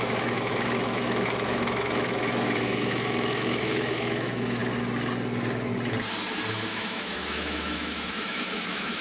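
Drill press running with a Forstner bit boring into wood: steady motor hum under the noise of the bit cutting. The sound changes about five and a half seconds in and cuts off abruptly just before the end.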